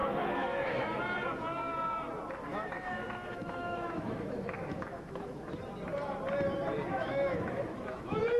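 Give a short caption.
Several people talking and calling out at once, the voices of spectators and players around a basketball court.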